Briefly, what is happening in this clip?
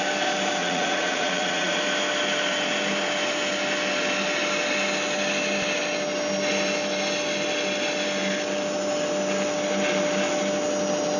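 Bandsaw running and cutting through a stacked wooden ring blank, a steady hum under the noise of the cut.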